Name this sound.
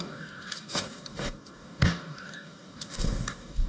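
bird pecking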